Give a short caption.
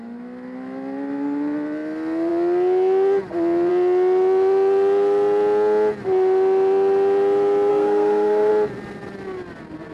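Onboard sound of a motorcycle engine on a racetrack, with wind rush. The engine runs off and on the throttle through the corners.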